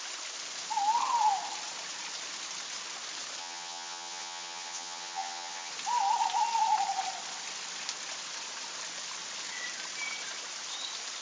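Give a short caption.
Steady hiss of a running forest stream.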